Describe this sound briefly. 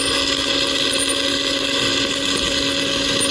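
Shielded metal arc welding with a 1/8-inch Lincoln 5P 6010 electrode. A few sharp ticks come first.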